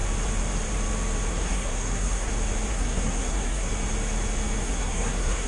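Steady low hum under an even hiss, unchanging throughout, like a fan or appliance running.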